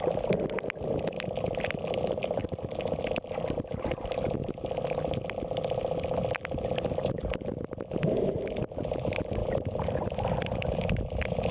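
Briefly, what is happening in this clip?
Muffled underwater sound from a submerged camera.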